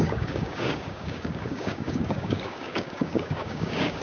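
A backpack being shoved and crammed into a plastic kayak's hatch: fabric rustling and scraping against the hull, with irregular knocks, the sharpest just after the start, over wind on the microphone.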